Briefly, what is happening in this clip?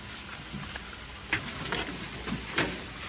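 Gloved hands tossing batter-coated mushrooms in a metal bowl, with a few sharp clicks, over a steady low hum.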